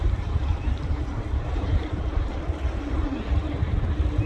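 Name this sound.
wind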